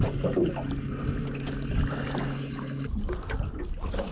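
Electric trolling motor humming steadily while the boat is moved into position, cutting off about three seconds in, with water lapping against the hull.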